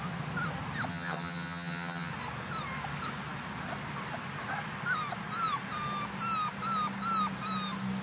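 Miniature American Shepherd puppy whimpering: short high-pitched cries, a few scattered at first, then a run of about eight in quick succession in the second half, roughly two a second.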